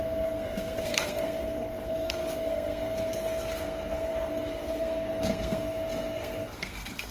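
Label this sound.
machine hum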